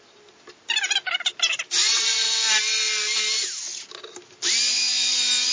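Corded jigsaw motor running in two short bursts, each a steady whine that winds down in pitch when released, after a brief rattle about a second in.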